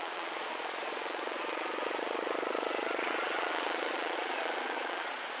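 Drone of a passing engine, rising to its loudest about halfway through and then fading.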